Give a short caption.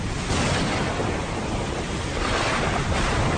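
Surf breaking on rocks.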